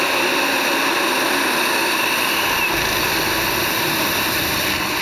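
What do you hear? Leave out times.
Jet ski running at speed, a steady mix of engine and jet-pump noise with rushing water spray and wind, alongside a centre-console boat under way.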